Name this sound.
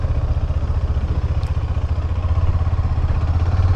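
motorcycle engine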